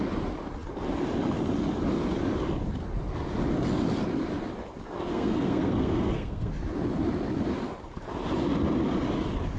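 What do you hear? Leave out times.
Coiler Nirvana alpine snowboard carving groomed snow in linked turns.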